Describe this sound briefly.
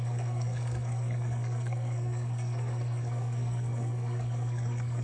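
Aquarium water pump running with a steady low hum.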